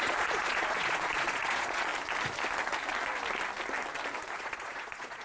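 Audience applauding, a dense patter of many hands clapping that fades out gradually over the last few seconds.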